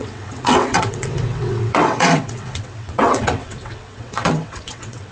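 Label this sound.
ladle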